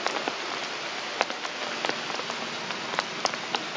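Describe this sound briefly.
Steady rain falling, with frequent sharp drops striking close by.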